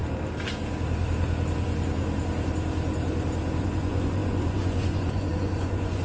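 An engine idling steadily out of sight: a low, even hum with a fast pulse.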